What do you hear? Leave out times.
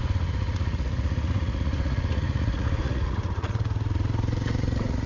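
Kawasaki KLX230's single-cylinder four-stroke engine running steadily at low revs on a rocky dirt trail.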